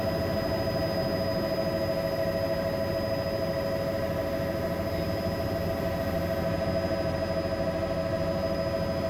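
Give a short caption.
Helicopter heard from inside the cabin: a steady engine and rotor drone with a whine held on a few steady pitches.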